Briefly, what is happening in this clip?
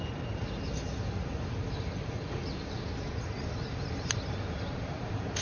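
Steady low outdoor city background noise, like a distant traffic hum, with a few faint short ticks and chirps over it.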